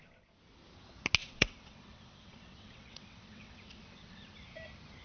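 Two sharp clicks in quick succession about a second in, then faint outdoor background with small bird chirps.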